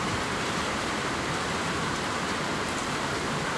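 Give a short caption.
Steady rain: an even hiss with scattered faint drop ticks.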